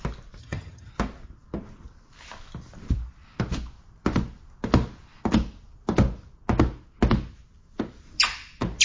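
A run of dull thunks and taps, roughly two a second and uneven, with a short hiss about nine seconds in.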